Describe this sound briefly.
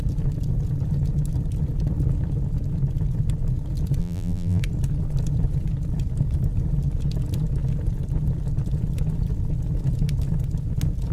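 Steady low roar of a burning flame, with faint scattered crackles.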